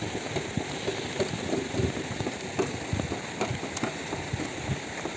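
Pack donkeys' hooves and footsteps on a stony path, an irregular patter of small taps and clicks over a faint outdoor hiss.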